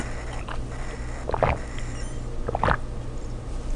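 Drinking water from a plastic bottle: about five separate gulping swallows, unevenly spaced, heard close up.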